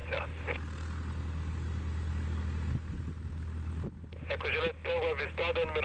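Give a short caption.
Airband radio chatter in Portuguese heard through a scanner.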